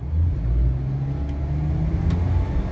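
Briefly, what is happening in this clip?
Bus cabin noise while driving: steady engine and road rumble.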